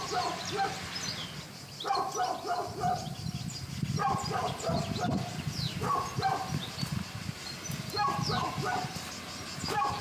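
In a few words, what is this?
animal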